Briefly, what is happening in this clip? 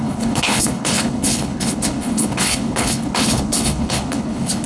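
A tarot deck being shuffled by hand.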